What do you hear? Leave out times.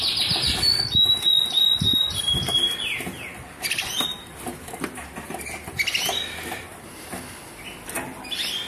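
Intensive red agate canary singing in its cage: scattered chirps.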